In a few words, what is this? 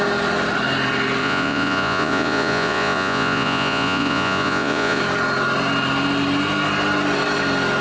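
vacuum cleaner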